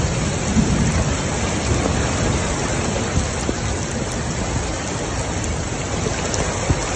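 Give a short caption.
Steady rushing of fast-flowing floodwater and heavy rain, in short clips that cut abruptly from one to the next.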